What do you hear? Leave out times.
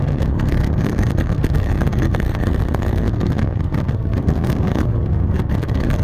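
Steady low rumble of wind on the microphone of a neck-mounted action camera.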